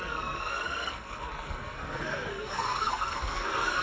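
Electric RC car's motor whining, rising and falling in pitch as the throttle is worked, over a steady rushing noise.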